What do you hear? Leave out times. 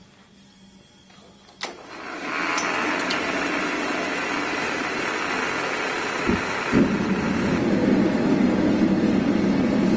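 Gas forge burner lit and running with a steady rushing noise, heating a knife blade toward hardening temperature.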